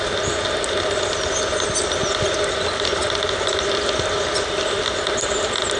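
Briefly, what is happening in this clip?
A river flowing steadily over a shallow riffle.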